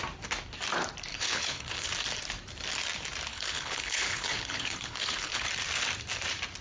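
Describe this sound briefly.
Thin clear plastic bag crinkling and rustling as it is handled and opened, in irregular crackles.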